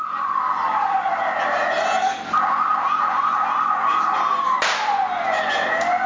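Siren wailing at the start line of a street running race. Two tones overlap, one fairly steady and one sliding down and back up. A single sharp crack cuts through about four and a half seconds in.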